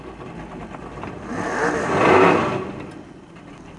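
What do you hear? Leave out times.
Fuel-injected gasser's engine idling with a rhythmic mechanical clatter, heard from inside the car.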